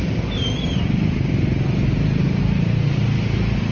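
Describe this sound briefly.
Motorcycle and scooter engines running in slow, crowded traffic, a steady low rumble.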